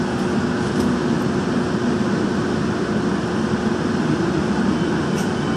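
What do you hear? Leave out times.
Daejeon Metro Line 1 electric subway train running in a tunnel, a steady rumble of wheels on track heard from inside the car.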